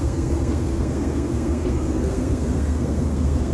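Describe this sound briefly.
Steady cabin noise of a Boeing 737-800 in flight: a continuous roar of engines and airflow.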